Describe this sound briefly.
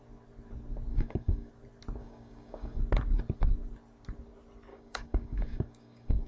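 Stylus tapping and sliding on a pen tablet as points are plotted and a curve is drawn: irregular sharp clicks and knocks. A steady electrical hum runs underneath.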